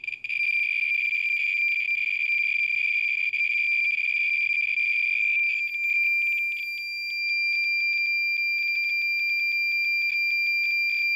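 Thermo Scientific RadEye B20 survey meter's beeper sounding for each count over a uranium-oxide-glazed plate: a few separate clicks about a third of half a second in quickly run together into a loud, steady high-pitched buzz at a count rate of about 14,000 counts per minute. From about halfway the buzz is broken by rapid uneven clicks, and it cuts off suddenly just before the end.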